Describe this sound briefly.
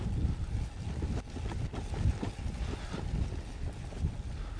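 Wind rumbling on the microphone: a low, unsteady rumble.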